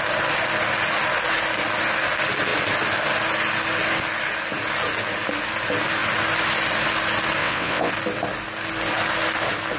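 Raw chicken pieces and softened sliced onions sizzling in hot oil in a non-stick kadai as a wooden spatula stirs them. A couple of light clicks come about seven and a half seconds in.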